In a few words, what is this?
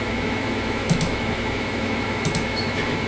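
computer mouse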